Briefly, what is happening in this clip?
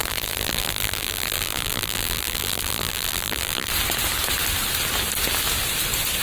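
Steady rain, with large drops tapping sharply and irregularly on an umbrella overhead.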